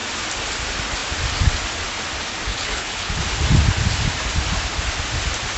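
Steady hiss of light rain outdoors, with low buffeting rumbles on the phone's microphone about a second in and again around three and a half seconds in.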